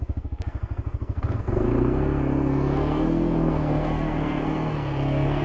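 Kawasaki Brute Force 300 ATV's single-cylinder four-stroke engine idling with an even, fast pulse. About one and a half seconds in, the throttle opens and the pitch rises, and the engine then runs steadily under way.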